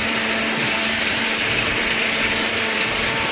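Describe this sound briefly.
Waste-paper baler's motor and hydraulic pump running steadily: a continuous even machine hiss with a faint low hum underneath.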